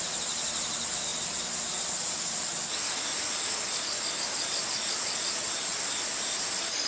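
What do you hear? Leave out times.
Insects singing in summer vegetation.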